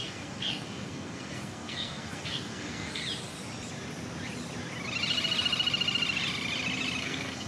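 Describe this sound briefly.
Steady outdoor background noise with scattered short bird chirps.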